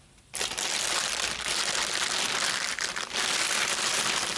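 Clear plastic bag crinkling as a hand rummages among the yarn balls inside it. The crinkling starts suddenly just under half a second in and goes on without a break.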